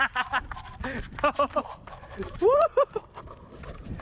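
Excited voices shouting and exclaiming in short bursts, the words unclear, with one loud rising-and-falling cry about three seconds in.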